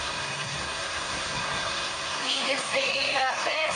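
Small waves washing onto a sandy beach, a steady rush of surf. From about two and a half seconds in, a woman's high voice joins in over it.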